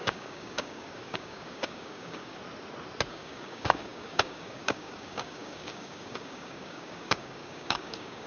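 A hand hoe chopping into the soil, a series of irregular sharp knocks about one or two a second. Under it runs a steady high insect buzz.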